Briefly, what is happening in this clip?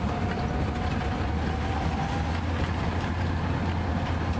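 Tour vehicle's engine running steadily as it drives along a rough dirt road, with a heavy low drone and occasional knocks from the bumps.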